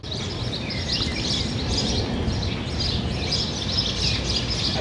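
Many small birds chirping continuously, over a low steady background rumble.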